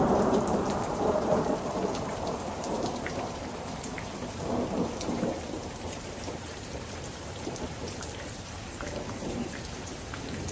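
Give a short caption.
Heavy rain falling steadily.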